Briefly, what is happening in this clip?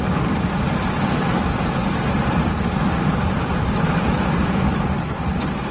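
Rain falling on a car's windscreen and body, heard from inside the car: a steady, even hiss with a low rumble underneath.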